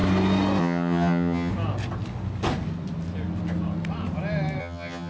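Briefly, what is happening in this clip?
Toyota Corolla rally cars at full throttle on a gravel special stage, engines revving up and dropping back with each gear change as they pass.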